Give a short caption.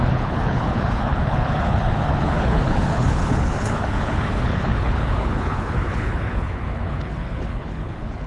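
Road traffic passing on the street.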